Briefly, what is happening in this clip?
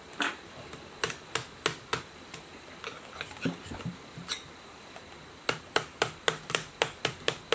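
Bamboo stick tapping on the copper windings of an electric motor stator, pressing the coil ends into shape.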